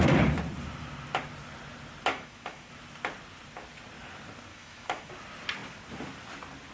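Battery-charger cables and clamps being handled and clipped onto a 12-volt car battery's terminals: a louder clatter right at the start, then about ten scattered light clicks and knocks.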